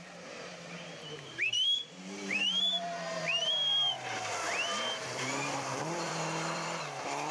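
Ford Escort Mk2 rally car at full throttle, its engine note rising sharply four times in quick succession. It then passes close by with a rush of tyre noise on the wet tarmac under a steady engine note.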